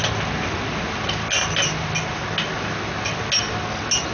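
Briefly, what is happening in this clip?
A string of sharp, irregular metal clinks from rigging hardware being handled against the lathe.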